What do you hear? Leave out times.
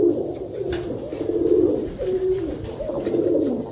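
Alföldi-Körösi tumbler pigeons cooing, low repeated coos overlapping one another without a break.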